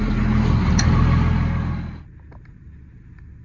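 Old Cummins diesel in a Kawasaki wheel loader idling loud and steady while it warms up after a cold start, with a short knock about a second in. About two seconds in it cuts off abruptly to a quiet, steady low hum inside a car.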